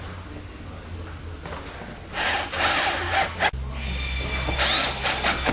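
Cordless drill-driver driving screws to fasten a cable-entry cover down on a van's roof. It runs in two short spells, about two seconds in and again near the end, each finishing with a few quick blips of the trigger.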